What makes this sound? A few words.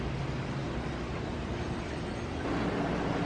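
aquarium pump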